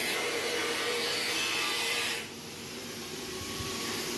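Motor-driven machinery of an automatic rice-husk furnace running: a steady whirring hiss over a constant hum. The high hiss drops away abruptly about two and a half seconds in.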